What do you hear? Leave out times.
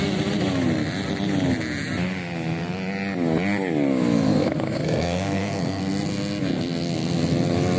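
Several small dirt-bike engines racing around a grasstrack circuit. The overlapping engines rev up and down in pitch as the riders accelerate and shift.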